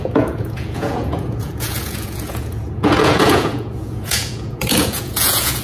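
Handling noise as a pair of shoes is picked up and handled: a few sharp clacks and knocks, with stretches of rustling about three seconds in and near the end.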